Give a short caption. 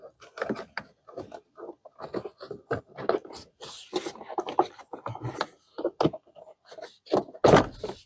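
BMW X5's plastic cowling panel being worked loose and lifted out of the engine bay: an irregular run of plastic clicks, knocks and scrapes.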